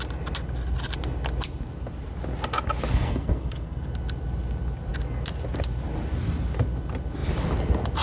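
Small clicks and knocks of plastic trim and screws being handled, then near the end a cordless electric screwdriver runs for about a second, driving a screw into the plastic centre console.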